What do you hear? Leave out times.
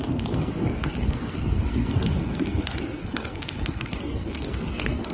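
Night thunderstorm.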